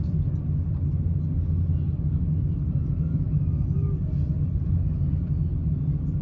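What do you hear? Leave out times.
Cabin noise of an Airbus A350-1000 taxiing: a steady low rumble from its Rolls-Royce Trent XWB engines at idle and the airframe rolling along the taxiway.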